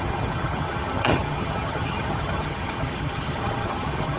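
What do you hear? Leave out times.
Broth boiling in a stainless steel pot, a steady bubbling hiss, with scattered clinks and knocks of a metal ladle against the pot.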